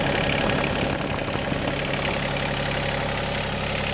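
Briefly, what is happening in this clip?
John Deere 26G mini excavator's diesel engine idling steadily.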